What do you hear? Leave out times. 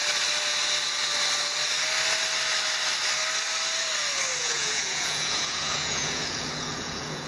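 Angle grinder with an abrasive disc running steadily, grinding a weld bead flush on thin steel tubing: a steady high whine over a hiss of grinding.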